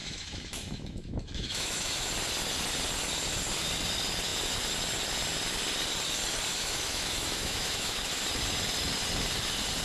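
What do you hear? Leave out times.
Ryu (Tekiro) RDH 50 electric demolition hammer chiseling into a concrete floor slab, hammering continuously.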